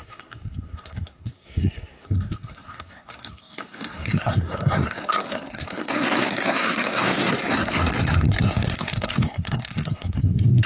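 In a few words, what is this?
water splash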